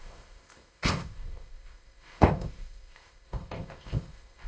Sound effects > Objects / House appliances
People interaction noise - 3
NT5, objects, noise, noises, presence, Interaction-noise, stuff, person, room, XY, indoor, Rode, Tascam, FR-AV2, solo-crowd